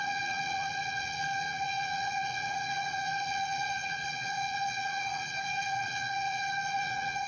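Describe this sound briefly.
A fire truck's warning device sounds one unwavering horn-like tone throughout, heard from inside the cab over the low rumble of the truck's engine while it drives to a fire call.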